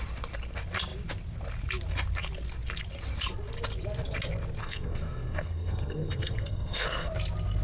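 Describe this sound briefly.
Close wet squishing and clicking of a hand squeezing water-soaked rice (pakhala) in a steel bowl: many short sharp ticks.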